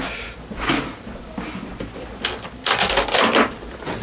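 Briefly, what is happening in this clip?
Cardboard PS4 box being handled while someone tries to open it: scattered scrapes, rubs and taps.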